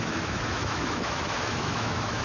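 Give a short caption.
Wind buffeting the microphone and water rushing past the hull of a Leopard catamaran under way, over a steady low engine hum.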